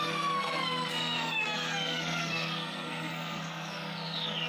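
Ultimaker 3 Extended feeder stepper motor whining as it drives filament through the Bowden tube during material loading, its several tones gliding steadily down in pitch as the feed slows, one dropping steeply near the end. A steady low hum runs underneath.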